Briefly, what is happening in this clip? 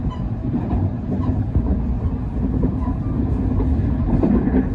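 Chu-Kuang express passenger car running along the line, heard from inside the rear car.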